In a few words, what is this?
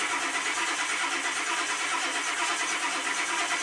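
diesel engine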